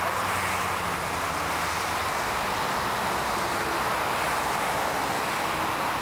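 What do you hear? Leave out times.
Steady traffic noise from a multi-lane highway.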